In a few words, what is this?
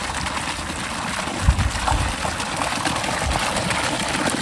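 running water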